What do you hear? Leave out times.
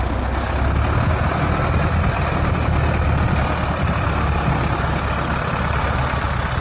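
Case 856XL tractor's six-cylinder diesel engine running steadily under load as it pulls a three-furrow reversible plough through the soil.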